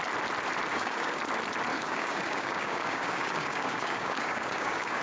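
A large indoor crowd applauding steadily: many hands clapping at once.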